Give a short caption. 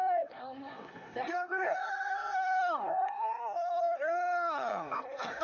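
Young men's voices shouting loud, drawn-out cheers, about six long held yells one after another, each dropping in pitch as it trails off, with several voices overlapping at times.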